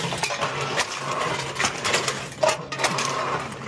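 Aluminium drink cans clattering and being crushed in a steel can-crushing press: a run of sharp metallic clinks and knocks over a steady low hum.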